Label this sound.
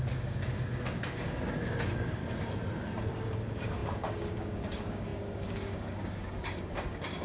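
train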